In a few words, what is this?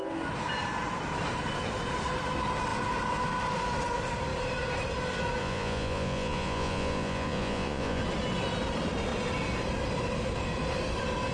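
freight train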